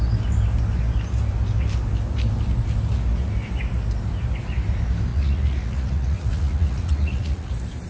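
Open-air ambience: scattered short bird chirps over a steady low rumble, fading out at the very end.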